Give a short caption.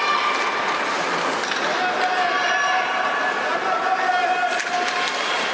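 Live rinkside sound of an ice hockey game: players calling out in long drawn shouts over the steady scrape of skates on the ice, with a couple of stick or puck knocks.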